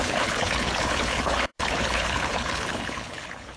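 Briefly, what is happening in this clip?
Small whole fish deep-frying in hot oil in an electric deep fryer: a steady sizzling hiss with scattered crackles and pops.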